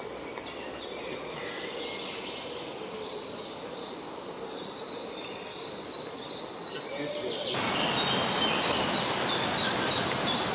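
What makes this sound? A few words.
forest ambience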